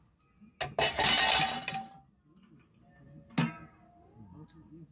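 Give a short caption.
Metal kitchenware clinking and clattering: a spoon tapping against a metal coffee canister and cups.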